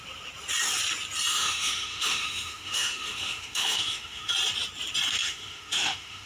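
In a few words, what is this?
hoe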